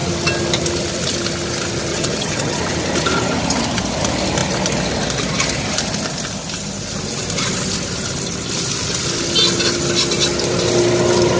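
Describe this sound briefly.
Eggs and burger buns frying in oil on a flat steel griddle, a steady sizzle.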